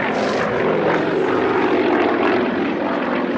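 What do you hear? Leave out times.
Two Yakovlev aerobatic propeller planes, a Yak-55 and a Yak-18T, passing overhead in formation, their nine-cylinder Vedeneyev M-14P radial engines running steadily under load.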